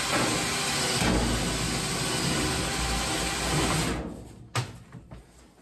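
Dryer vent cleaning blower running with a loud, steady rush of air and motor hum, then switched off and winding down about four seconds in. A sharp knock comes a little after one second and another just before five seconds.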